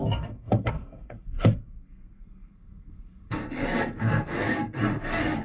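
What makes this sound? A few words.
hand tool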